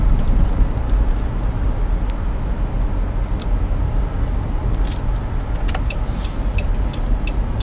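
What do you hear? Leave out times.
Car cabin noise while driving, a steady low rumble of engine and tyres on a wet road.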